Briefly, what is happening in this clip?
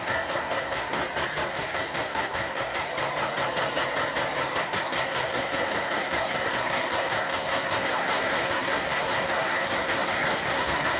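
Diesel locomotive engine running as the locomotive rolls slowly past.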